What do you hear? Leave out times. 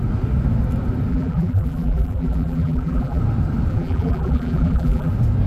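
Mercedes-Benz OM936 inline-six diesel of a city bus idling, heard from inside the bus by its open door.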